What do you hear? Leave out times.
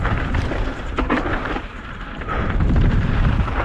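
Downhill mountain bike running down a dirt trail: knobby tyres rolling on the ground and the bike rattling and knocking over bumps, under a heavy rumble of wind across the camera microphone.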